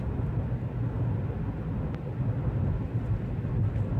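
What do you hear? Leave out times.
Car driving along a road, heard from inside the cabin: a steady low rumble of engine and tyre noise.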